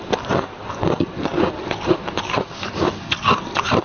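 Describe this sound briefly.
Hard ice being bitten and crunched between the teeth, close to the microphone: a dense run of sharp cracks and crackles as the chunks are ground up.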